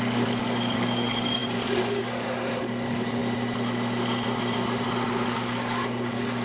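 Bandsaw running with a steady motor hum while its narrow blade cuts through a small wooden lure blank.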